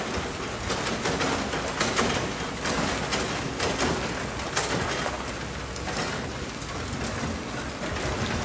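Sand and stones pouring from a Kobelco excavator's bucket into a steel dump-truck bed, a dense rain-like hiss and clatter that starts suddenly and is loudest in the first half, over the excavator's steady diesel engine.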